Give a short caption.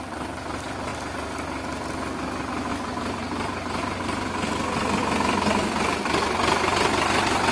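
Sonalika 750 tractor's diesel engine running.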